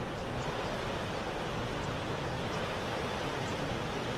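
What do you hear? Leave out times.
Ocean surf.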